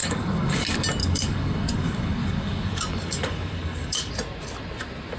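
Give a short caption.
Sharp metallic clinks and taps as a steel workpiece is handled and repositioned on a workbench.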